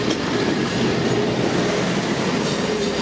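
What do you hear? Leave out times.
Amtrak passenger coaches rolling past at close range: a loud, steady rumble of steel wheels on rail, with faint clicks as the wheels cross rail joints.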